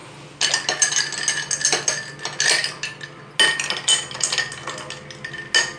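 A metal spoon stirring ice cubes in glass tumblers, clinking rapidly against the glass in bursts that start about half a second in, with a last sharp clink near the end.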